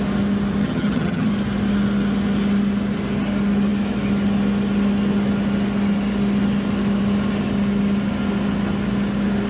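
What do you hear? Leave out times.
AJAX concrete mixer running, its engine and drum drive giving a loud, steady drone with a strong constant hum.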